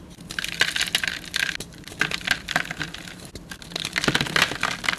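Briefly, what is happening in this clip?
Hands squeezing and crumbling reformed gym chalk, a steady crackling, powdery crunch.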